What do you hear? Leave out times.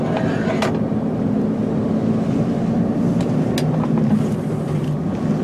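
MAN TGA XXL 480 lorry's straight-six diesel heard from inside the cab while driving. The engine note drops as the truck slows, runs low and steady.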